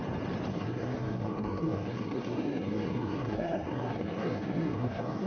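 Military helicopter running, heard at the open cabin door: a loud, unbroken rotor and engine noise with a steady whine on top.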